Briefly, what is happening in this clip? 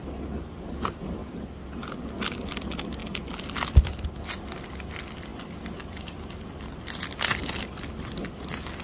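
Rustling, crinkling and small clicks and knocks as a Pandora cardboard jewellery box and its drawstring pouch are handled and opened, in irregular bursts, over a steady low hum.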